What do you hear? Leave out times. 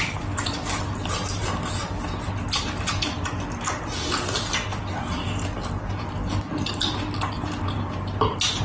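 Eating by hand.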